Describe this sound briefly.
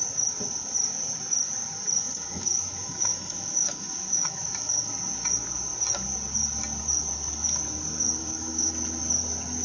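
Insects chirping in a high, steady, finely pulsing trill.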